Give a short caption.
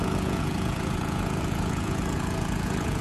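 Small four-stroke gasoline transfer pump engine running steadily at one constant speed, pumping liquid through a hose into a crop-duster's hopper.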